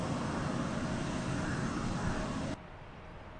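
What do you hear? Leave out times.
The twin rear-mounted General Electric CF34 turbofans of a Bombardier CRJ regional jet run at taxi power as it rolls past.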